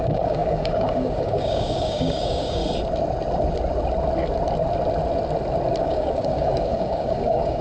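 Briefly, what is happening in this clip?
Underwater sound of scuba diving: a diver's regulator.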